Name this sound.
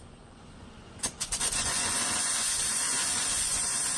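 welder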